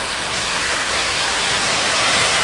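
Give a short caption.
Steady rain falling, an even hiss that slowly grows louder.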